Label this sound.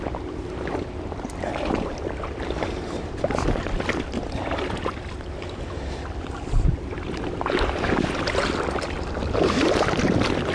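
river water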